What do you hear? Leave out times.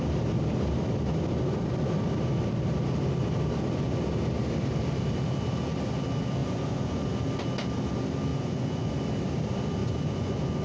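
Cabin noise of a Bombardier CRJ900 regional jet at takeoff and climb-out: its two rear-mounted turbofans running at high power, heard as a loud steady rumble with a faint, steady high whine over it.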